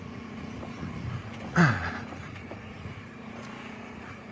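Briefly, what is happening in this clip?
Kawasaki Brute Force 750 ATV's V-twin engine running steadily at a low level while riding along the trail.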